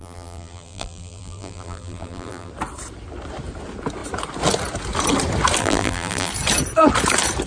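Electric mountain bike rattling and clattering over a rough dirt trail, the knocks growing louder and denser from about halfway through. A short vocal exclamation comes near the end.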